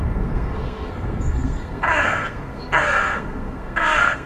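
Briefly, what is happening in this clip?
A crow cawing in short series.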